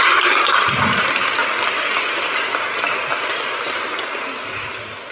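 Audience clapping, loudest at the start and dying away over about five seconds.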